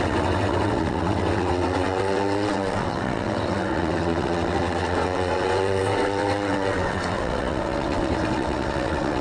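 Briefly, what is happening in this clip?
Small motorcycle engine running.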